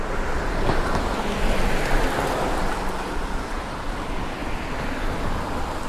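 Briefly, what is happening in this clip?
Wind buffeting a GoPro action camera's microphone with a steady low rumble.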